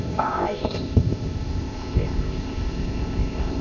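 Low, steady rumble of a car heard from inside the cabin, with a short knock a little under a second in.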